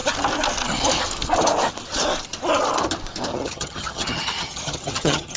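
Miniature Australian Shepherds whining in short soft bursts, with a rising-and-falling whine near the end. Their claws click and scrabble on the truck's plastic bed liner throughout.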